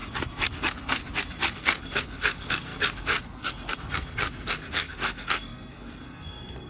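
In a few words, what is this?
fish scaling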